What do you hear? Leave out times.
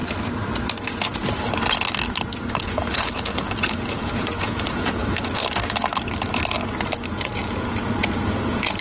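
Old window tint film being peeled slowly off the rear glass, crackling with many irregular small ticks as it comes away from the glass, over a steady low rumble.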